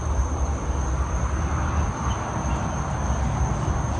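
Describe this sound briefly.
Crickets trilling in a steady high-pitched drone, with a low rumble underneath.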